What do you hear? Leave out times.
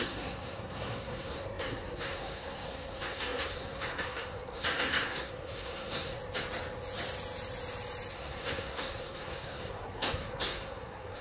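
Compressed-air spray gun spraying finish onto a wooden tabletop in a series of hissing bursts, some long and some short, over a steady low hum.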